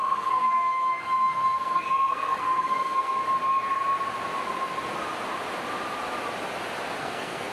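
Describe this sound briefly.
Rainforest ambience.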